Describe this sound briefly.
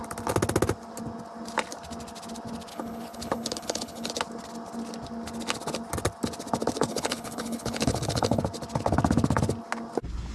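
Stiff bristle paintbrush scrubbing acrylic paint into the fabric of a bag, a continuous run of quick, dry scratching strokes, with a couple of louder knocks from handling the bag.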